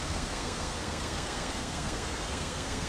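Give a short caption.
Waterfall pouring over rocks into a pool: a steady, unbroken rush of white water.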